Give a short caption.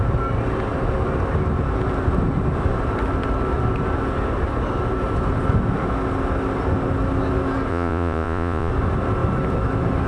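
Panama Canal electric towing locomotive running: a steady mechanical hum with several held tones over a dense rumbling noise.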